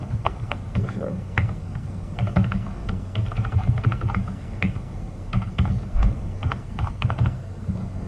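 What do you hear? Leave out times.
Typing on a computer keyboard: irregular flurries of keystrokes, entering values into a database table, over a steady low hum.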